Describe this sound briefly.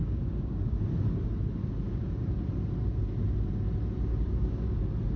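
Kei cargo van driving, heard inside the cab: a steady, loud low rumble of engine and road noise.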